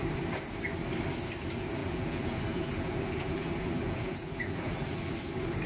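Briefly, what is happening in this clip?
Sock boarding and steaming machine running: a steady mechanical hum with a low droning tone, faint scattered clicks and short hisses.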